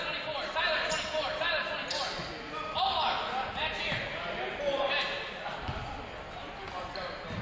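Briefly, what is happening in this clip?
Live basketball play in a gym: a ball dribbled on the hardwood floor, short sneaker squeaks, and players' and spectators' voices echoing in the hall.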